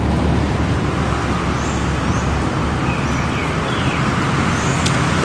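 Outdoor background: a steady low rumble with a few faint bird chirps in the middle, and a brief sharp knock or splash right at the end.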